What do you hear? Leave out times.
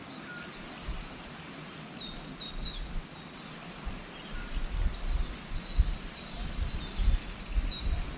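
Forest ambience of small birds chirping in quick high trills.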